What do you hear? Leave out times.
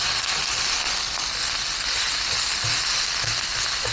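Ground beef and pork sizzling as they brown in a hot pan, with scattered spatter pops and a few soft knocks of a utensil breaking up the meat.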